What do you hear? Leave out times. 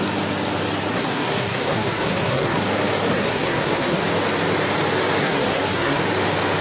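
Extec C10 mobile jaw crusher running steadily while crushing concrete and brick rubble: a diesel engine hum under the rattle of broken rubble pouring off the discharge conveyor onto the stockpile.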